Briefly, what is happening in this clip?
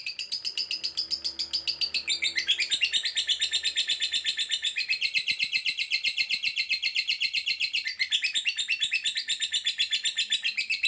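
A lovebird gives a couple of short shrill calls and a few clicks.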